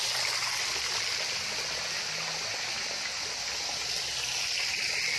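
Running water flowing steadily: a continuous, even hiss.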